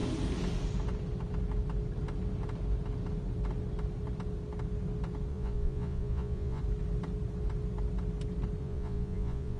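Automatic car wash heard from inside the car: a spray of water on the body stops about half a second in, leaving a steady hum and fast, even ticking.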